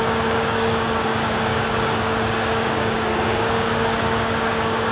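Claas Lexion 600 combine harvester running while cutting canola: a steady mix of engine and threshing machinery noise with a constant hum underneath.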